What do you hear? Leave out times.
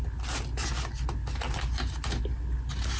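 Aluminium foil crinkling and clicking in irregular little crackles as tacos lying in it are handled, over a low steady hum.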